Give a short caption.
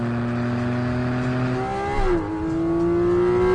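Porsche 718 Cayman GT4 RS's naturally aspirated flat-six engine pulling hard under acceleration, its pitch climbing steadily.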